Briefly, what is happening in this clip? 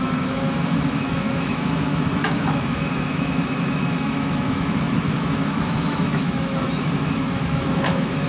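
JCB 3DX backhoe loader's diesel engine running steadily as it digs and swings its bucket, with a few short clunks and knocks from the bucket and arm.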